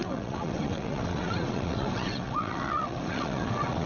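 Ocean surf washing and churning through the shallows, with waves breaking beyond, a steady dense rush of water.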